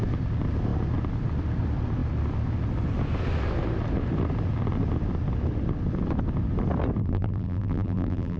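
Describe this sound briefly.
Wind buffeting the microphone of a moving vehicle, with the vehicle's road rumble underneath: a steady low rumble, with a few brief hissy swells.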